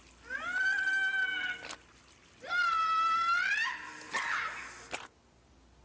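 A young woman screaming: two long, high-pitched cries, each rising at the start, then a shorter, harsh, breathy cry about four seconds in.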